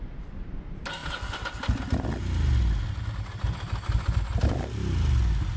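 A 2002 Ducati Monster 620ie's air-cooled L-twin, breathing through a Termignoni high exhaust, fires up about a second in. It is then blipped on the throttle three times, each rev rising and falling back to idle.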